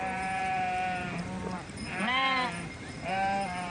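Flock of sheep bleating: three calls in turn, a long drawn-out one at first, the loudest and most wavering one about two seconds in, and a shorter one near the end.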